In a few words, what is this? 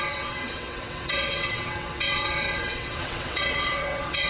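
steam locomotive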